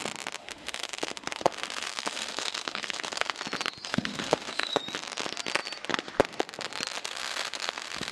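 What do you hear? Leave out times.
Many consumer fireworks going off at once: the steady hiss and crackle of ground fountains, cut by frequent sharp firecracker bangs.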